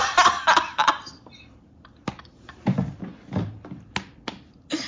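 A woman laughing loudly in a burst for about the first second, then several sharp knocks and taps at uneven intervals as she doubles over.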